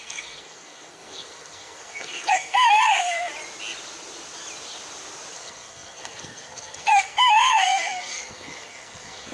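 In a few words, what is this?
rooster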